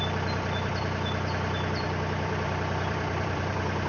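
A narrowboat's diesel engine running steadily at low cruising revs, an even low hum. A small bird chirps faintly several times in the first couple of seconds.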